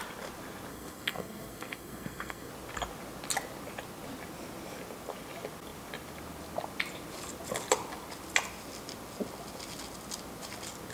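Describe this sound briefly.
Close-miked chewing of a mouthful of halo-halo, with soft, irregular mouth clicks and smacks and a few sharper ticks.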